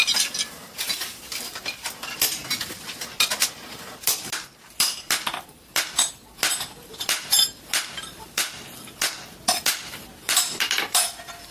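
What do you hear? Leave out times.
Hand hammer striking red-hot steel of an axe head on a steel post anvil.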